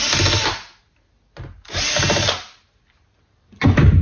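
Bosch cordless drill/driver run in two short bursts of about a second each, driving screws out of the laptop's fan area. A short knock follows near the end.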